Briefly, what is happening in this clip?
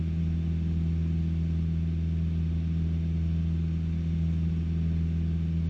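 Cessna 152's four-cylinder Lycoming engine and propeller running steadily at climb power, heard inside the cockpit as a loud, even drone.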